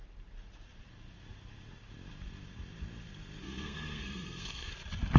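Adventure motorcycle approaching and riding through a shallow creek, its engine note wavering and growing louder, with water spraying from the wheels as it comes close; the sound gets loud near the end as the bike reaches the microphone.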